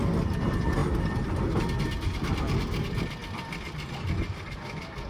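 Steam traction engine running past at speed, its engine beating quickly and evenly over a heavy low rumble, getting somewhat quieter about three seconds in as it moves away.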